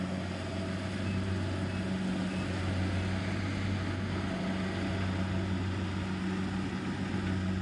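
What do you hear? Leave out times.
Kubota DC70 combine harvester's diesel engine running steadily with a low hum while the machine harvests rice.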